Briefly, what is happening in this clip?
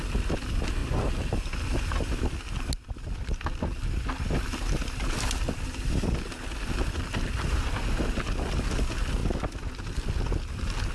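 Mountain bike ridden over a dirt singletrack: steady wind buffeting on the camera microphone, with tyre-on-dirt noise and frequent short rattles and knocks from the bike over bumps and stones.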